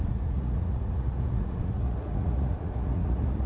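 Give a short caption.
Jeep driving on a cleared road: steady low rumble of road noise and wind buffeting the microphone.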